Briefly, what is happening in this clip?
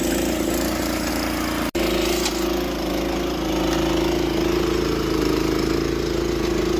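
Barreto hydraulic-drive rotavator's petrol engine running steadily under load as its tines churn through stony, rubble-filled topsoil.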